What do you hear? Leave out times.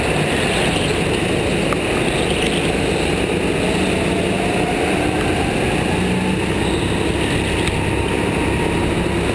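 Go-kart engine running hard through laps of a track, its pitch rising and falling in slow sweeps as the kart accelerates out of corners and lifts off for the next.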